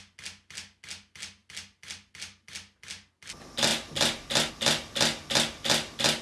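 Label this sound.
camera shutter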